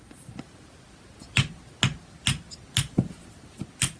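Teal-green silicone snapper fidget toy squeezed over and over, giving a string of sharp snaps about two a second, starting about one and a half seconds in.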